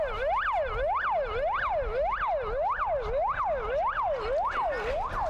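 Emergency vehicle siren sounding a fast yelp, each wail sweeping up and down a little under twice a second, over a low rumble.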